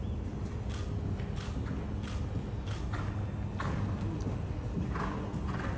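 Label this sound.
horse hooves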